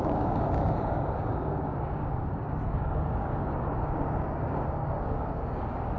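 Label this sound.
truck engine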